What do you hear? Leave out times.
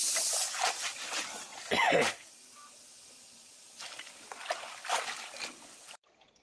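Water splashing and trickling in irregular bursts as greens are washed by hand.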